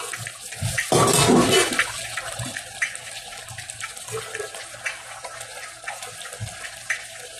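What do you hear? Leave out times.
Mutton curry sizzling and bubbling in a frying pan.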